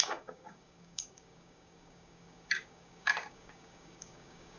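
Hard plastic playset pieces being handled: a handful of short, sharp clicks and taps at irregular intervals, the loudest at the very start.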